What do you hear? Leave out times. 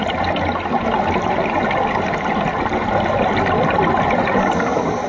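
A surface-supplied diver breathing underwater.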